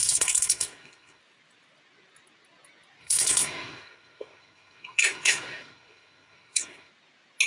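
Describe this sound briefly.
BMX rear wheel spinning in a repair stand.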